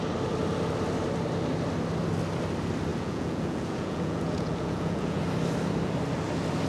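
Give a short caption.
Wind buffeting the microphone over open water, with the wash of waves and a boat's wake and a steady low engine hum from a passing vessel.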